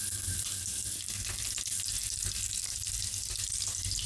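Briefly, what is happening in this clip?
Cumin seeds and whole dried red chillies sizzling in hot oil in a kadai, a steady fine crackle, while a silicone spatula stirs them through the oil.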